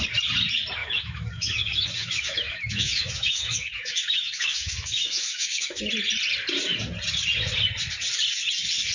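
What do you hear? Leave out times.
A flock of budgerigars chattering and chirping without a break, with irregular low thumps and flutters from wings underneath.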